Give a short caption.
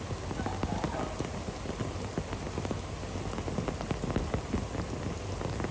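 Heavy rain falling steadily in a downpour, with many sharp ticks of single drops striking close by.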